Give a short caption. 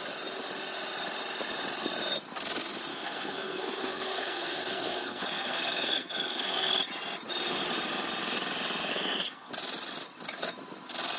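Turning tool cutting into wood spinning on a wood lathe: a steady scraping hiss, broken by several brief gaps where the tool comes off the work.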